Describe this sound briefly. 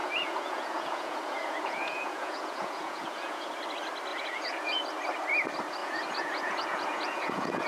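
Birdsong: small birds chirping and trilling in short, scattered phrases over a faint, steady background hiss.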